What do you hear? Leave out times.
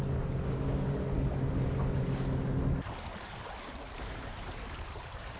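Water rushing and splashing past the hull of a small sailing dinghy under way, with wind buffeting the microphone.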